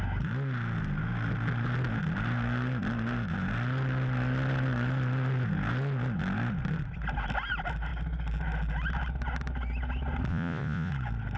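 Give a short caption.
Honda TRX450ER quad's single-cylinder four-stroke engine running hard while riding through sand, the revs rising and falling.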